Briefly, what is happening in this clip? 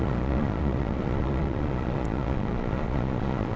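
Steady tyre and engine noise of a car cruising at highway speed, heard from inside the car's cabin.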